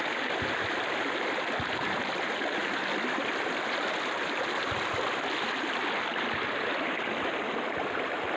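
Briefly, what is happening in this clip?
Small, shallow, fast stream rushing and splashing over stones: a steady, full water noise that grows gradually a little quieter over the half minute.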